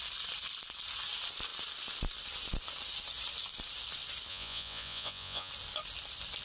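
Chopped onions sizzling steadily in hot mustard oil in a metal kadai. A metal spatula stirs them, scraping and knocking against the pan now and then.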